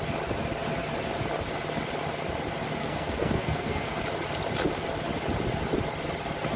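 Steady background hiss with a faint constant hum, and a few brief crinkles of plastic packaging being handled about four to four and a half seconds in.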